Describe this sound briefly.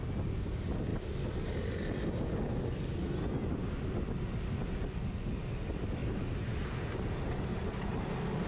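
Wind rushing over an action camera's microphone on a moving vehicle, with steady engine and road noise underneath.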